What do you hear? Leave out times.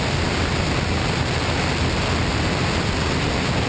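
Steady, loud rush of airflow over a camera mounted outside on the wing of a Cessna 162 Skycatcher in flight, with no engine note standing out from it.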